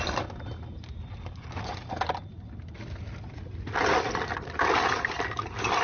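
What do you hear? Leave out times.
A heap of miniature plastic and stainless-steel toy kitchen pieces clattering and clinking as they are tipped out of a plastic bag onto the floor. Two long spells of dense rattling with a quieter lull between them.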